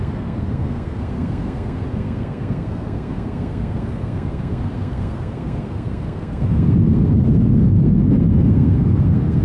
中興公園, 信義區 Taipei City - Thunder sound
in the Park, Thunder sound
Zoom H2n MS+XY